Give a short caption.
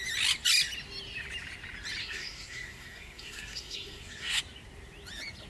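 A busy chorus of small birds chirping and whistling: many short, sharp high calls and quick warbling notes overlapping, with a faint steady hum underneath.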